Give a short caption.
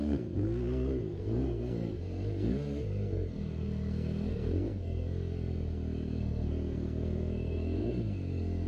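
Yamaha YFZ450R quad's single-cylinder four-stroke engine revving.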